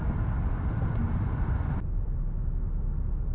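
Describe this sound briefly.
Road noise heard inside a moving car at road speed.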